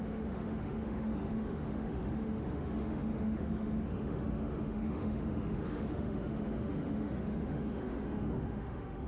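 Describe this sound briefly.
Metro train pulling out of an underground station platform: a loud steady rumble with a low hum, a whine rising in pitch as it gathers speed.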